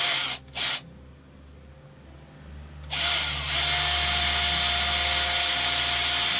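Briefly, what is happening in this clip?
Power tool: three short trigger bursts.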